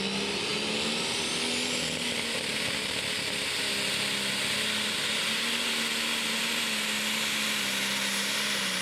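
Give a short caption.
Turbocharged Super/Pro Stock pulling tractor engine run up at the line, its pitch climbing slowly under a rising whine.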